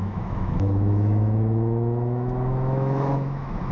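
Nissan sports car's engine heard from inside the cabin, pulling through a gear under acceleration. After a brief dip about half a second in, the revs climb steadily for about three seconds, then the driver backs off near the end.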